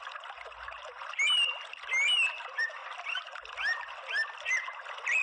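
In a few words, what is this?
leafbird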